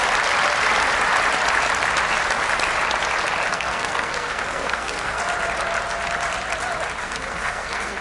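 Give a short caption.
Audience applauding steadily.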